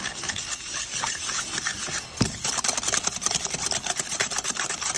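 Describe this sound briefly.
Electric hand mixer running at speed, beating wet cookie-dough ingredients in a bowl with rapid clicking and clatter.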